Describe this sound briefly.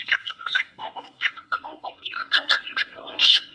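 Aseel chickens clucking and squawking in quick, repeated short calls while being held and handled.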